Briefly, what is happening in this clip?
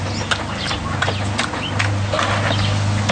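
Border collie puppy smacking its lips and clicking its tongue as it works at peanut butter stuck in its mouth.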